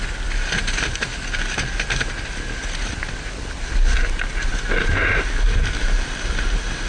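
Snow tube scraping over packed snow as the rider shifts onto it and pushes off, louder rough scraping bursts about three and a half to five and a half seconds in, over a low wind rumble on the action camera's microphone and a faint steady high whine.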